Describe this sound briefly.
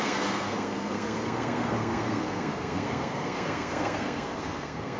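A Sea-Doo personal watercraft's engine running at speed.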